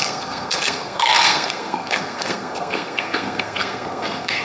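Crisp crunching as a raw baby bitter gourd is bitten into and chewed, the loudest crunch about a second in, then fainter crunches every half second or so.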